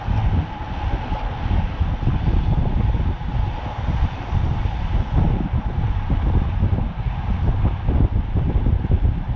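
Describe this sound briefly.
Wind rushing and buffeting over the microphone of a racing cyclist's camera at speed, a steady loud rush with heavy low rumble.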